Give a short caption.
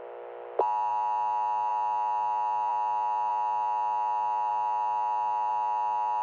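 Emergency Alert System header.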